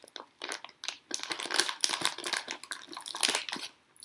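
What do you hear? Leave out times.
Irregular crinkling and rustling noises in quick, uneven bursts, close and fairly loud.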